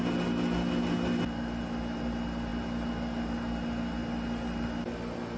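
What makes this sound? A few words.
machine hum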